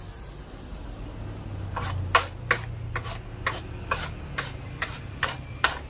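Short brushing and scraping strokes across a freshly planed wooden board, about two a second, sweeping off loose shavings.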